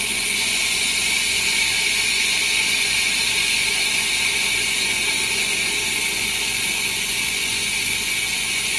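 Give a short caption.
Air compressor running, giving a steady hiss under the laminating machine's air supply.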